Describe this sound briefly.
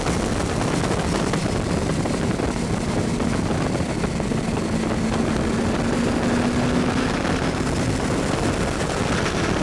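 Supercharged, fuel-injected Cobra V8 pulling hard at track speed, heard from the open cockpit under a loud rush of wind on the microphone.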